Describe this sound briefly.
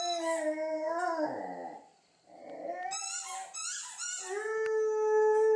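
Catahoula leopard dog howling: a few short wavering howls.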